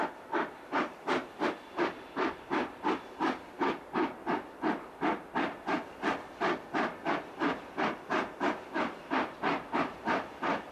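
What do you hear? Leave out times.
Narrow-gauge D&RGW 2-8-2 Mikado steam locomotive #482, a K-36, working under steam.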